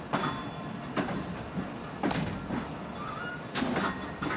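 Railway passenger coach rolling slowly along a platform: a steady running rumble with sharp, irregular clacks of its wheels over rail joints, about one or two a second, the loudest near the end.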